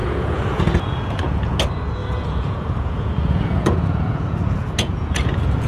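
Steady traffic rumble of a busy street, with a few sharp metal clinks of a serving spoon against steel bowls.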